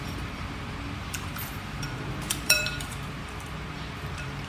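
A metal spoon and chopsticks clinking against a glass bowl of noodle soup while stirring, a few light clinks with one louder ringing clink about two and a half seconds in.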